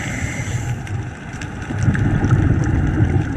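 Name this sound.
scuba bubbles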